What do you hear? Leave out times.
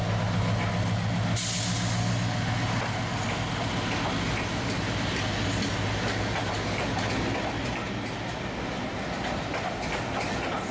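Class 60 diesel locomotive 60046 passing slowly while hauling coaches.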